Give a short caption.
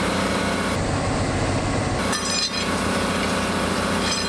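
An engine running steadily at idle, with a fast even pulse throughout.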